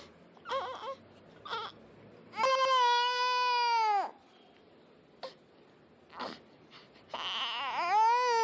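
Young infant crying: a few short fussy cries, then two long wails, the first about two and a half seconds in and the second near the end.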